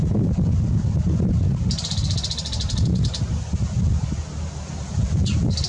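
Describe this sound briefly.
Male bull-headed shrike giving its loud, high-pitched territorial call (takanaki).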